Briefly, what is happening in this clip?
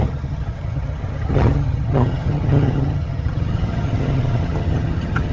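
2017 Harley-Davidson Road Glide Special's Milwaukee-Eight V-twin engine running at low speed in traffic, its pitch rising and falling gently as the bike pulls away and slows.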